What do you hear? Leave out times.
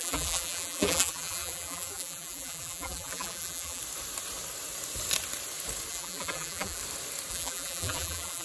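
Tofu scramble with diced onions sizzling steadily in a hot skillet, a spatula stirring it and knocking against the pan a few times.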